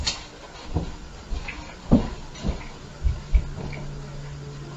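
Irregular dull thuds and knocks of footsteps and stomping in the apartment upstairs, heard through the ceiling, about seven in a few seconds with the loudest about two seconds in. A low steady hum comes in about three seconds in.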